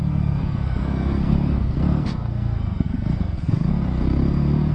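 Voge 300 Rally's 300 cc engine running under load at low revs, the engine note rising and falling a little as the throttle is worked on the gravel. A single sharp knock about two seconds in.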